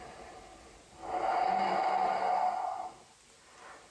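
One slow, audible breath from a person holding a yoga pose, about two seconds long and centred in the middle; otherwise near silence.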